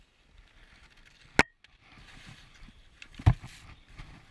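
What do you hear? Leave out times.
Skis hissing and scraping over snow while skiing through trees, with a few sharp knocks from skis or poles.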